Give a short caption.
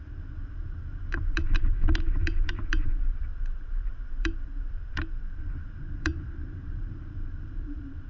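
Steady low rumble with a wavering drone underneath, picked up on a GoPro Hero 3 Black's microphone.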